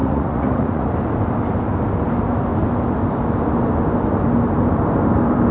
Sound effects > Vehicles
A large jet plane flies past from right to left 1
A large jet aircraft is performing an approach maneuver, recorded using a ZOOM F8N Pro recorder and a RODE NT-SF1 microphone. The recorded signal has been converted to stereo.
jet, takeoff, noise, airplane, landing, engines, maneuver, airport, flight